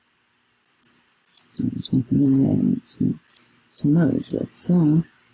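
A few short, sharp clicks of a computer pointer button, the first about half a second in, then a voice talking over the second half with a few more clicks between phrases.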